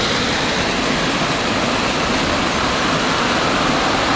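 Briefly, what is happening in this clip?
Brook water spilling over a small concrete weir.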